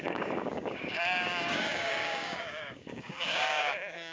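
Sheep bleating: a long wavering bleat from about a second in, then a shorter one near the end.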